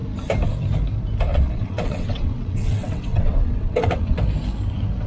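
Stainless steel tongs clacking and scraping against a wire mesh grill grate as meat is turned, with a sharp metallic click every second or so.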